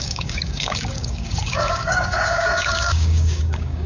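A rooster crows once, a held call of a little over a second starting about two seconds in, with small drips and clicks of water.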